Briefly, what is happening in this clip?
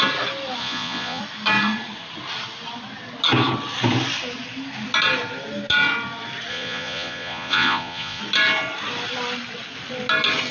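Metal spatula knocking and scraping against a wok while squid in a thin soy-sauce gravy is stirred.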